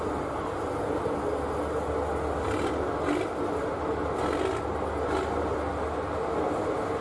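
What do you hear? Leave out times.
Steady drone of a patrol ship's engines running, heard from on deck.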